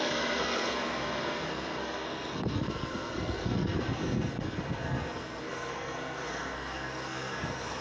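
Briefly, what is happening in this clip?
Single-engine propeller light aircraft flying low overhead.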